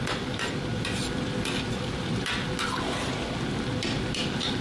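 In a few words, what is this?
wok frying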